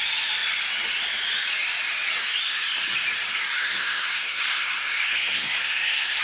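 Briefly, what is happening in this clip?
Several 4WD short-course RC trucks racing on a dirt track: a steady high hiss of motors and tyres, with motor whines that glide up and down in pitch as the trucks throttle on and off.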